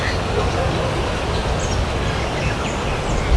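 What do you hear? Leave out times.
Outdoor wetland ambience.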